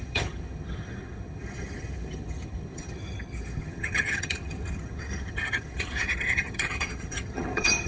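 Ballpoint pen scratching around a 45 mm carburettor trumpet held against an alloy inlet-manifold port to mark the outline for port matching, with light handling clicks and scrapes. Near the end come two sharp clinks a fraction of a second apart, the loudest sounds.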